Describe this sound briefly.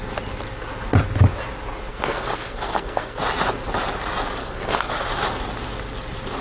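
A blue wipe rubbed and crinkled across a wet plastic cutting mat, mopping up a spill, with a few light knocks along the way.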